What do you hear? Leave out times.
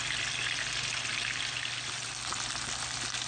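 Fish steaks shallow-frying in hot oil in a pan: a steady sizzle dense with small crackles and pops.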